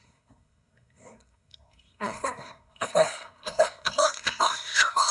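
Infant crying after his bottle is taken away: broken sobbing cries start about two seconds in and turn into one long wail near the end.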